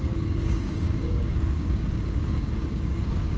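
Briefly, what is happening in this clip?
Cabin noise of a jet airliner rolling out after landing: a steady, loud low rumble of the wheels on the runway and the turbofan engines.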